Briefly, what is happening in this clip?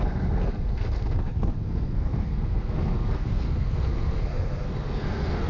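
Go-kart running at speed around a track, heard from on board: its motor pitch rises and falls through the turns over a loud, steady low rumble of wind and tyre noise.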